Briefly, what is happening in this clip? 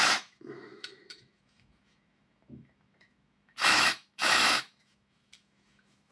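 Aerosol contact cleaner sprayed through its thin straw into the brush shafts of a model locomotive motor.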